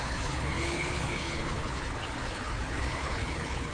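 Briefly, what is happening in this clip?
Heavy construction vehicle's engine running: a steady low rumble, with a thin whine above it that slowly rises and falls in pitch.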